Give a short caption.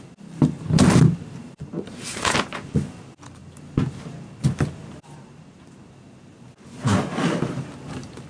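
Plastic LEGO Technic parts of a built Jeep Wrangler model clicking, knocking and rattling as the model is handled and worked on. There are several short bursts.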